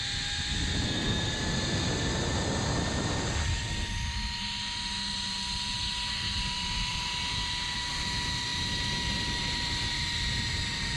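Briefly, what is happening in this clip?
Zipline trolley pulleys running down a steel cable.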